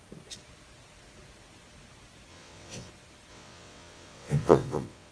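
A few separate sharp clicks and small knocks from hand tools and a thin jumper wire being handled over a laptop logic board, with the loudest cluster of knocks about four and a half seconds in.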